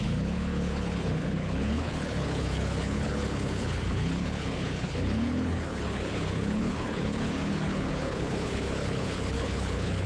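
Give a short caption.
ATV engine running with the throttle rising and falling while the quad rides through muddy puddles, with water and mud splashing.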